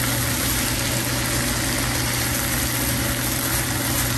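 Fried rice sizzling in a pan as it is stirred with a spatula, over a steady low hum.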